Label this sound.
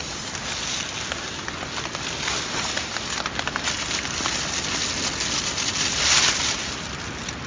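wind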